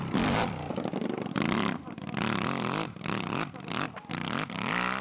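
Off-road motorcycle engine revving hard and unevenly while climbing a steep dirt slope, the revs repeatedly surging and dropping as the rear wheel spins and bites.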